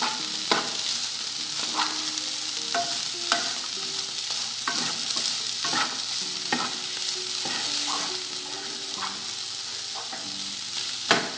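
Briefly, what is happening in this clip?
Diced chicken and green pepper sizzling in a hot frying pan while a wooden spoon stirs them, scraping and tapping irregularly against the pan.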